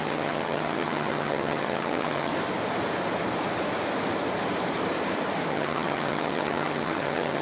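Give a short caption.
Fast stream rushing and splashing over boulders in white-water rapids: a steady, even rush of water.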